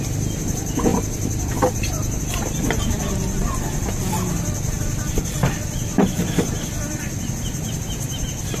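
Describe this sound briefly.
A kitchen knife chopping shallots and tomato on a wooden chopping board.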